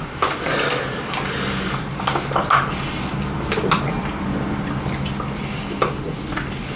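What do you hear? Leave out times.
Plastic spoons (a sundae spoon and a McFlurry spoon) clicking and scraping against plastic sundae cups during fast eating, with a few sharp clicks standing out.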